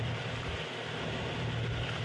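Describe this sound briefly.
Steady low mechanical hum of a running electric motor, such as a fan. Under it, soft squishing as a hand kneads minced chicken in a bowl.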